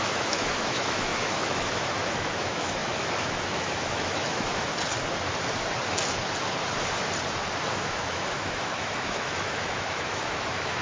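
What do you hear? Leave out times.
Small river flowing: a steady rush of water, with a few faint ticks now and then.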